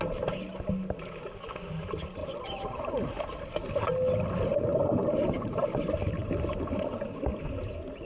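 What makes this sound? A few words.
underwater noise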